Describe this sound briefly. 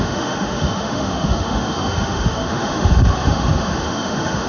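Wind on an exposed fellside buffeting the microphone: a steady rushing hiss with irregular low rumbling gusts.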